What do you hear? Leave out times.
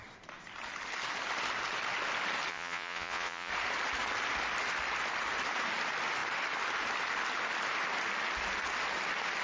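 Audience applauding in a hall.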